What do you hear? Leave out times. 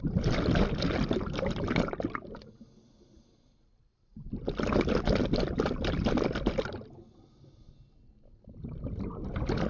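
Scuba diver's exhaled breath leaving the regulator as a rush of bubbles right by the mask-mounted camera, heard underwater through its waterproof case.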